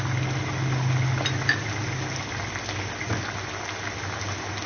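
Garlic, ginger and green chillies sizzling gently in oil in a non-stick frying pan on a low flame, with oyster sauce and dark soy sauce just added. A low steady hum runs underneath, with a couple of light ticks.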